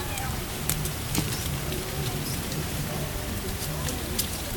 San Vicente, Antioquia, Colombia - The wind that shakes the Guaduas
Field record made in rural areas close to San Vicente, Antioquia, Colombia.
Guadua's trees been shaked by the wind.
Inner microphones Zoom H2n placed 1m over the ground.
XY mode.